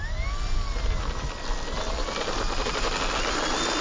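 Electric motor and propeller of a 1200 mm GeeBee RC model plane spinning up for a takeoff roll on a 3-cell battery: a rising whine that levels off, then climbs again near the end.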